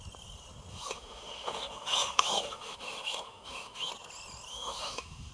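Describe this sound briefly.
Arrma Big Rock RC monster truck's electric motor whining, rising and falling in pitch as the throttle is worked.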